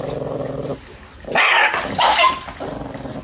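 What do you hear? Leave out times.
Puppies fighting over raw meat.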